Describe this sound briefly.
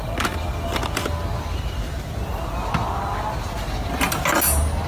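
A metal spoon clinking now and then against a ceramic bowl while tamarind is stirred.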